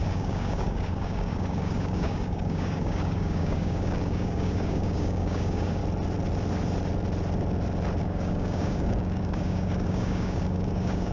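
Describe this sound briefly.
Harley-Davidson Street Glide's V-twin running steadily at cruising speed under way, with wind rushing over the microphone.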